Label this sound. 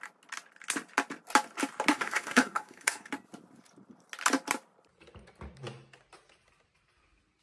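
cordless screwdriver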